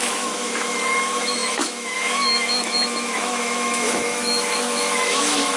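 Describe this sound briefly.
Bobcat T66 compact track loader running steadily, its diesel engine and hydraulics making a constant mechanical hum.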